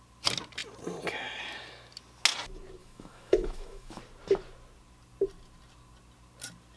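Sharp metal clinks and knocks, about six spread out, with a brief rattle about a second in, as a valve spring compressor is taken off a Yamaha Warrior 350 cylinder head and a valve spring is lifted out.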